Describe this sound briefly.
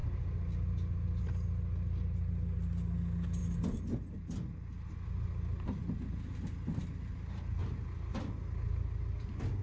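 A large motor vehicle's engine running steadily with a low rumble.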